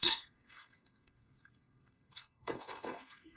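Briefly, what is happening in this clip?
Knocks and clinks of a non-stick appam pan and its lid being handled.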